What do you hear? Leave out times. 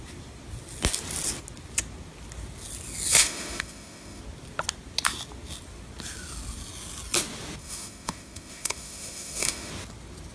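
Hard plastic gashapon capsule being twisted and pried at by hand: sharp plastic clicks and snaps.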